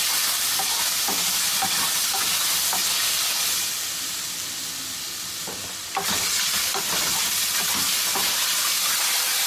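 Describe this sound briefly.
Sliced mushrooms sizzling in a frying pan while a wooden spatula stirs them, knocking against the pan.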